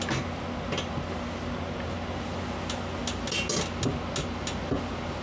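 Light clicks and knocks from ironing clothes, the iron and fabric being handled on the ironing board, with a cluster of louder knocks about three to four and a half seconds in over a faint low hum.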